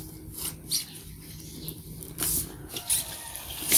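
Paper record sleeves and a vinyl LP being handled: several short rustles and scrapes, with a steady low hum underneath.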